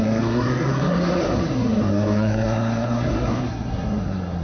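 Toyota Fortuner's engine running through a newly fitted HKS cat-back exhaust under hard acceleration, heard from the cabin. The pitch climbs, drops at a gear change nearly two seconds in, then holds fairly steady.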